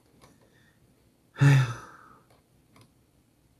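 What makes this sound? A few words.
sigh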